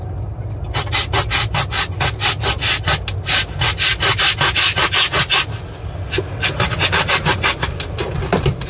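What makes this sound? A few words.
foam cutting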